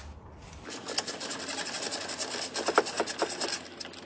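Small socket ratchet clicking rapidly as it winds out a 10 mm bolt on an automatic gearbox's oil pan. The clicking starts about a second in.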